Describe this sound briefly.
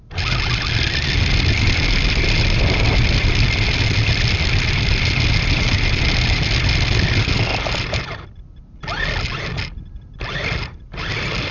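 Small electric RC buggy's motor and drivetrain whining steadily under throttle, with rumble and rattle from rough dirt and gravel, picked up by a camera riding on the car.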